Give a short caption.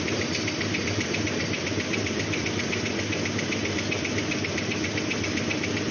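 CIL-AS-288B two-line kitchen towel and facial tissue making machine running steadily, its rollers and folding mechanism making a fast, even mechanical clatter that holds steady throughout.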